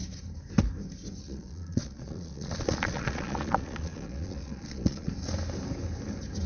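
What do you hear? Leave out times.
Dry cement chunks being broken and crumbled by hand, with a handful of sharp snaps and a run of gritty crackling as powder and small pieces drop into a plastic tub. A steady low hum runs underneath.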